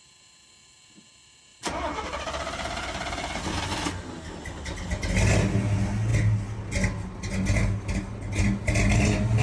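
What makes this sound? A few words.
truck engine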